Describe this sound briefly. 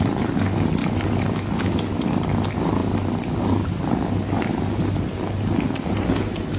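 A young tabby kitten purring steadily, a low rhythmic rumble, while suckling on a fluffy toy.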